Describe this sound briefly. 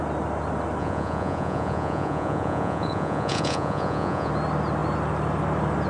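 Distant diesel train engine droning steadily and slowly growing louder as it approaches.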